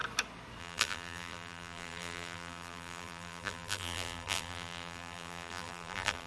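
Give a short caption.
Tongue-and-groove pliers working a hex nut on a carriage bolt, standing in for a wrench: scattered sharp metal clicks as the jaws grip, slip and re-bite on the nut, over a steady low rumble.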